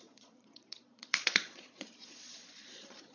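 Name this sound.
packaging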